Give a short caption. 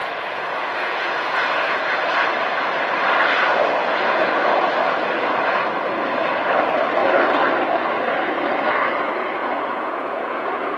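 Twin jet engines of MiG-29 fighters at takeoff power on the takeoff roll.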